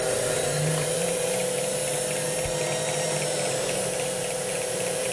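Mini mill spindle motor running with a steady whine while an end mill plunges into an aluminium block, cutting the recess for a cap-screw head.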